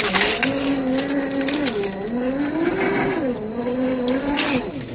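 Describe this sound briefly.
Brushed 550 electric motor and gear drive of an MST CFX-W 1/10 RC rock crawler whining, the pitch rising and falling with the throttle as it crawls over rock, with scattered clicks and scrapes of tyres and chassis on stone.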